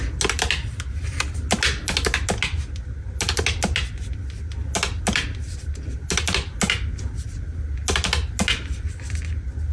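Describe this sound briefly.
Keys of a retro desktop calculator with round typewriter-style keys being pressed: a long run of irregular, sharp clicks as a column of figures is added up.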